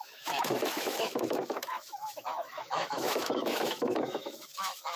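Dry chopped corn-stalk forage rustling in repeated bursts as it is pressed down hard by hand into a plastic drum, packed tight. A hen clucks faintly a few times in between.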